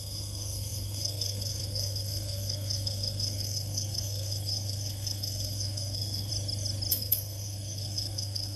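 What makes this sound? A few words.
cricket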